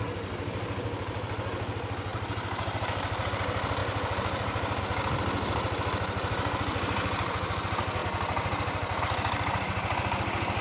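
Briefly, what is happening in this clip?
Yamaha NMAX first-generation single-cylinder, liquid-cooled four-stroke engine idling steadily. It is warming up to operating temperature after a top-end overhaul, so that the thermostat opens and air pockets bleed out of the cooling system.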